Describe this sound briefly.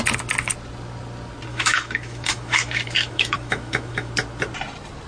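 A quick run of light clicks and taps, like small objects being handled and set down, in two clusters.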